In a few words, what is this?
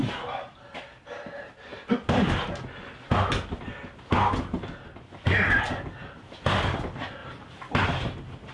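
punching dummy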